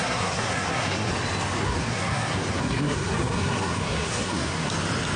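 Steady drone of a Dash 8-400 turboprop's engines and propellers as the airliner comes in low on short final approach.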